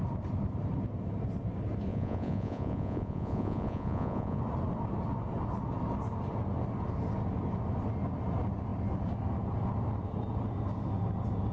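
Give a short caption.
Bombardier Incentro tram running on the line, heard from inside the car: a steady rumble of wheels on rail under the whine of the traction motors.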